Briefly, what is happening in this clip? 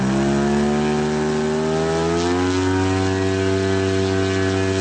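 Titan ZG 80B twin-cylinder two-stroke petrol engine of a large radio-controlled Piper Cub model, idling steadily.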